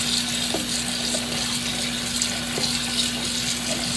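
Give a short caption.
Kitchen tap running water over cooked noodles in a metal colander in a stainless steel sink: a steady hiss of water, with a constant low hum and a few faint clicks.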